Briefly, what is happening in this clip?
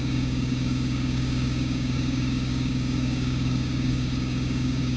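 Cessna 210's six-cylinder piston engine and propeller running in steady flight, a loud unchanging drone heard from inside the cabin.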